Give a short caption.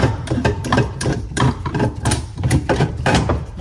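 Metal parts of a diesel injector puller tool clicking and knocking irregularly as they are turned and unscrewed by hand.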